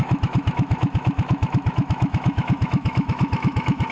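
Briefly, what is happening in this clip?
Kawasaki-powered Commuter TE390 three-wheeler idling steadily, its exhaust beating in a rapid, even pulse.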